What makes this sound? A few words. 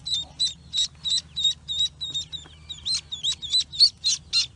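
duckling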